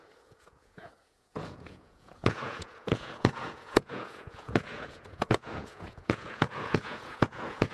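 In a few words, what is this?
basketball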